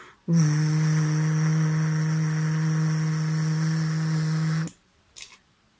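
A woman's voice imitating a hair dryer with a steady buzzing hum, held at one pitch for about four seconds and then cut off sharply.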